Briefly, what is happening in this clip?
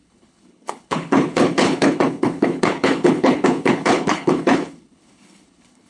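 Cloves in a small plastic bag being pounded on a cloth-covered wooden board.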